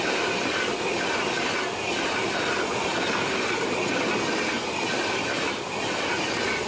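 Indian Railways LHB passenger coaches passing close at high speed: a loud, steady rush of steel wheels on rail, with a faint rhythmic clatter as the bogies cross the rail joints.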